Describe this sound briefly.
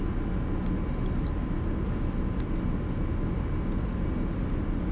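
Steady low drone of a ship's machinery, with faint steady whining tones on top.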